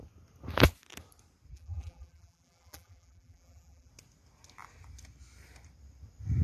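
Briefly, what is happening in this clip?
A wood campfire crackling, with a scattering of sharp pops.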